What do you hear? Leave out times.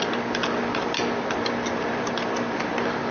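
Small parts of a cassette deck's tape transport mechanism being handled and fitted back together: many irregular light clicks and ticks.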